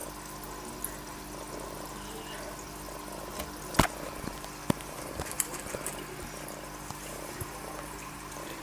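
Small aquarium filter running: faint steady trickle of water with a low hum. A few light clicks and taps come over it, the sharpest about three and a half seconds in.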